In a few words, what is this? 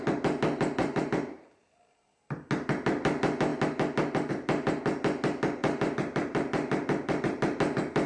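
leather stamping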